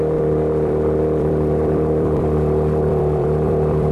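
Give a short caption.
A motorboat's engine running steadily at an even, moderate speed, with a constant hum and no change in pitch.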